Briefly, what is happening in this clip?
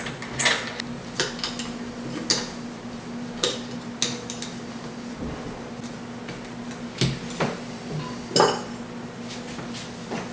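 Strobe arm sections and ball clamps for an underwater camera housing clinking and clicking as they are handled and fitted together on a wooden table.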